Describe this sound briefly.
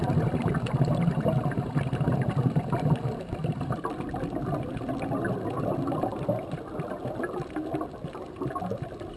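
Muffled underwater bubbling and gurgling through a camera housing, most likely a scuba diver's exhaled bubbles from the regulator.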